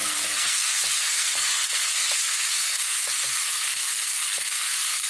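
Hundreds of loose LEGO bricks rattling and clattering in a plastic mesh sorting basket as it is shaken, a continuous dense clatter with many small clicks, sifting the small pieces out through the holes.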